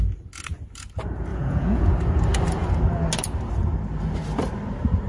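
Ratchet wrench clicking in a quick run of strokes as it tightens the new thermostat housing's E-Torx bolts, stopping about a second in. After that come a few separate sharp clicks as the thermostat heater's wiring connector is pushed on.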